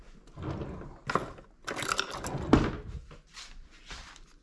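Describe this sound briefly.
Dishes and utensils being handled.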